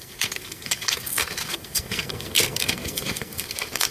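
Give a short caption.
Irregular small clicks, crinkles and taps of handling: pieces of red Tuck Tape being peeled and pressed onto 3D-printed PLA mold parts, and the plastic pieces knocking lightly on the table.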